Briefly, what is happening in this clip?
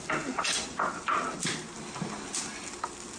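Metal tongs clanking against stainless steel pots at the stove: about nine sharp, irregular knocks, some ringing briefly.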